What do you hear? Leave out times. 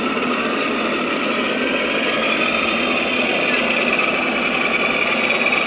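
Electric motors and propellers of a radio-controlled four-engine B-17 model running as it taxis, a steady whirr with small rises and falls in pitch as the throttle moves.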